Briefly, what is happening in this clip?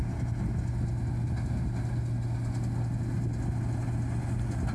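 Case IH 2188 combine harvester running while cutting and threshing soybeans: a steady low drone.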